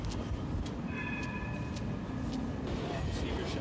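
Outdoor city street ambience: a low steady rumble with scattered footsteps and passers-by talking, which grows near the end. A brief high-pitched squeal lasts about a second, starting about a second in.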